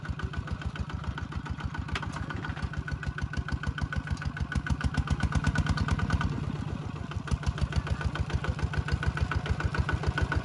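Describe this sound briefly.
Single-cylinder diesel engine of a two-wheel walking tractor running steadily with a rapid, even beat while it pulls a plow through wet paddy soil.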